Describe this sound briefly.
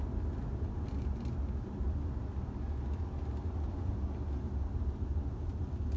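Steady low road rumble of a moving car, heard from inside the cabin, with a few faint clicks.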